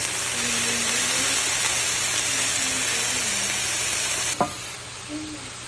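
Diced peppers, carrots and mushrooms sizzling steadily in a frying pan while a wooden spoon stirs them. About four and a half seconds in there is a click and the sizzle goes on more quietly.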